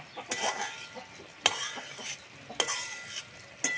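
Spatula stirring food frying in a wok, knocking and scraping against the pan about once a second over a light sizzle of hot oil.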